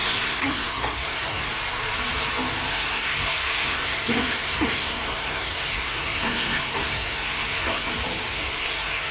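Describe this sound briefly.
Raw chicken pieces and onions sizzling steadily in hot oil in a frying pan as they are stirred with a spatula. A few sharp knocks of the utensil against the pan stand out.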